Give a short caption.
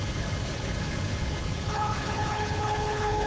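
Steady rush of traffic and water as vehicles drive through a flooded street.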